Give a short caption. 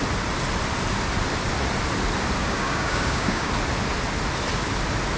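Steady rushing noise of surf breaking on a beach, even throughout with no distinct events.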